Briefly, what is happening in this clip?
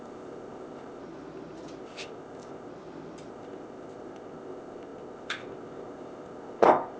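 Craft wire and small tools handled at a table: a few faint ticks.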